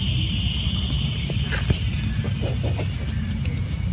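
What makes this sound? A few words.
insects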